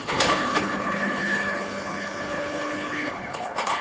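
KONE elevator's automatic doors opening: a couple of clicks, then a steady motor whine for about three seconds that stops before the end.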